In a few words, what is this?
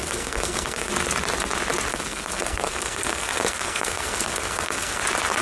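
hatchet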